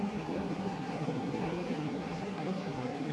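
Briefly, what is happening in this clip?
Engine of a Tom Sawyer Island raft running steadily under way, with a low hum and water churning in its wake.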